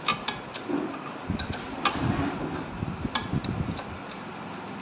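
Irregular light metal clicks and clinks of hand tools and fittings as a carburetor is fitted to the motorcycle engine's intake manifold, over low handling noise.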